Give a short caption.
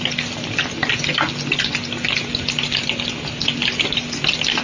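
Slices of egg-and-milk-soaked bread shallow-frying in hot oil.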